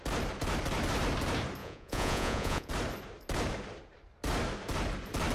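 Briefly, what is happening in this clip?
Several pistols fired in quick, overlapping shots on an indoor shooting range, each shot ringing on in the room's echo.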